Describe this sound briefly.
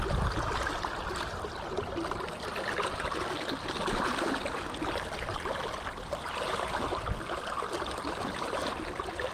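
River current rushing and gurgling steadily around a wading angler's legs, with a few short low thumps on the microphone.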